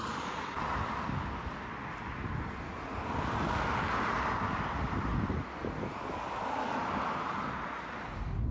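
Road traffic on a nearby dual carriageway, a steady rush of tyre and engine noise that swells as vehicles pass, loudest about four seconds in and again near the end.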